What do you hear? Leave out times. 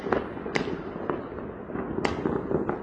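Many fireworks and firecrackers going off at a distance: a continuous, overlapping barrage of bangs and pops with no break.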